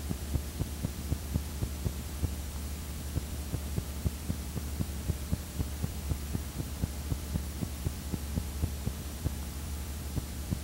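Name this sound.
electrical hum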